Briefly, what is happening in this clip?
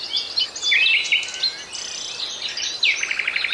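Birds chirping and singing, many quick calls and rapid trills overlapping without a break.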